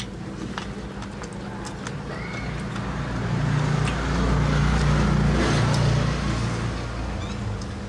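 A motor vehicle passing by: its engine and road noise swell to a peak around the middle and fade away again. Under it, small sharp clicks of someone biting and chewing corn on the cob.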